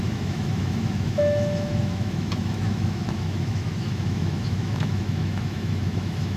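Steady low rumble of a jet airliner's cabin during the landing approach, engine and airflow noise heard from inside. A brief single tone sounds about one and a half seconds in.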